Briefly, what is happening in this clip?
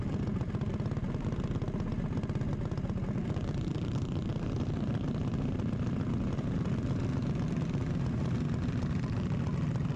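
Single-cylinder Predator 212 kart engine running steadily as the kart slows off the dirt track into the pits, heard close up from the kart itself.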